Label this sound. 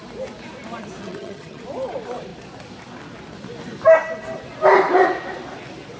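dog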